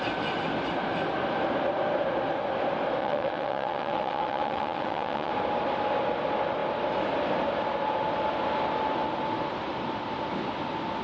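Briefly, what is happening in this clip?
Kobe City Subway 3000 series train running, its Hitachi GTO inverter and traction motors whining in two tones that rise slowly and steadily in pitch as it gathers speed, growing louder.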